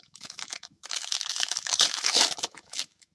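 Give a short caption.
Foil wrappers of trading-card packs being torn open and crumpled by hand, in irregular bursts of crinkling with short pauses, as the cards inside are handled.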